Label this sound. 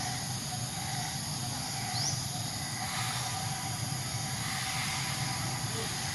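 insects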